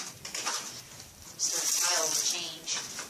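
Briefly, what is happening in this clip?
Hands rummaging through items in a plastic storage bin: irregular rustling and small knocks.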